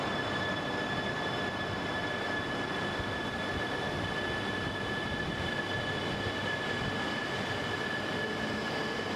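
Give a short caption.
E3 series 2000 Shinkansen, coupled to an E2 series 1000, starting to pull out of the station over a steady noise.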